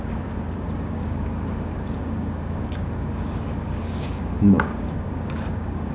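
Close-up eating sounds of a man eating rice with a wooden spoon: faint chewing and a few light utensil clicks over a steady background hum, with one short, louder mouth sound a little under four and a half seconds in.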